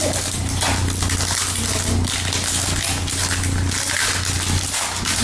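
Foil wrapper of a baseball card pack being torn open and crinkled by hand: a dense run of quick crackles.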